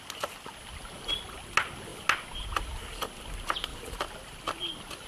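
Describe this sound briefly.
Broad-bladed knife cutting slits into a whole plucked duck.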